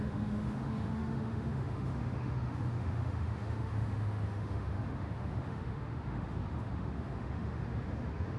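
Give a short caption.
Steady road traffic heard from above a multi-lane city street.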